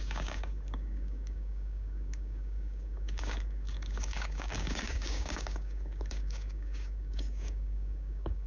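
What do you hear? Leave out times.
Small clear plastic parts bags crinkling and rustling as they are handled, in three spells of crackling with quieter stretches between.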